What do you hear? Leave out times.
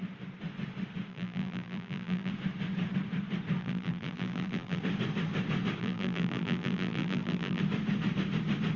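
Two steam locomotives double-heading a train, their exhaust beats chuffing in a fast, even rhythm that grows steadily louder as they approach.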